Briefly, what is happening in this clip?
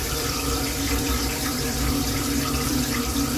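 Metro-North M3 rail-car toilet flushing: blue flush water rushes and swirls through the stainless bowl and drains away, over the steady low rumble of the moving train.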